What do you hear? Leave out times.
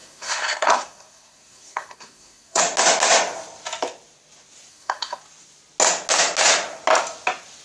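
Claw hammer driving nails into a board.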